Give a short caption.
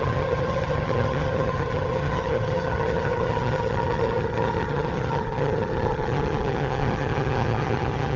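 Inside a MAX light rail car: the train's motor whine falls slowly in pitch as it slows, over a steady low rumble of the running gear.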